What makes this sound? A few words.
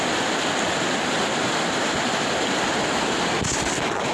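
river rapids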